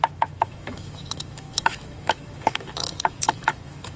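Cleaver chopping red chilies on a wooden block: a series of sharp knocks, four quick ones at first, then after a pause of about a second more scattered, uneven chops.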